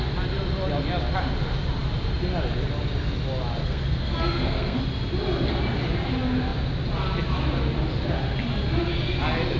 Beigan Airport, Lienchiang County - In the airport lobby
In the airport lobby